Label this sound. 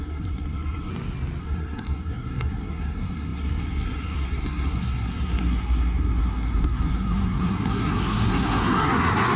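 car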